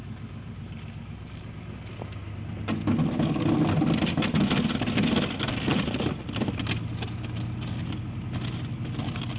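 Pickup truck engine running while its plow blade pushes snow. From about three seconds in, a louder stretch of crunching and scraping as the blade drives through the snow, easing off after about six and a half seconds, with the engine steady underneath.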